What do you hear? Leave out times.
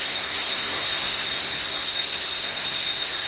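Smelting furnace and casting machinery running: a loud, steady industrial roar with a constant high whine and a low hum under it.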